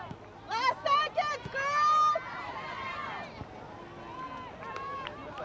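Spectators and players shouting and calling out across an outdoor soccer field. A loud burst of shouts, including one long held call, comes between about a half and two and a half seconds in.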